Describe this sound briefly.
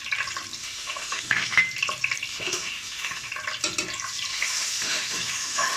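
Whole spices (bay leaves, cinnamon, cardamom, cloves) sizzling and crackling in hot oil in a pot, with clicks and scrapes of a metal spoon stirring them.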